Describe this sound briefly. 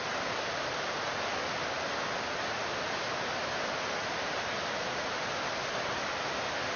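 Heavy rain falling steadily: a dense, even hiss that does not change.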